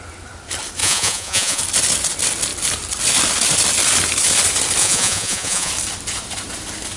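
Footsteps crunching through snow over dry leaf litter, a dense crackling that starts about half a second in, is loudest midway and eases off near the end.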